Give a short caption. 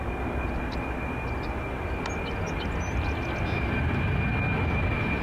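Boeing 737-500's CFM56-3 turbofan engines on final approach: a steady high whine over a broad rush that grows louder as the jet comes closer.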